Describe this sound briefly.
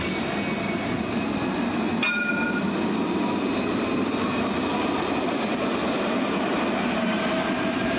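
Alstom Citadis 302 electric trams running along street track.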